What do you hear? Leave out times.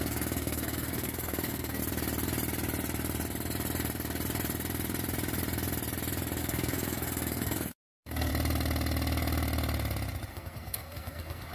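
Crawler rock drill running while drilling blast holes in rock: a steady mechanical din of engine and drill.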